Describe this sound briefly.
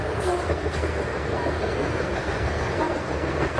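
Canadian Pacific freight train rolling past.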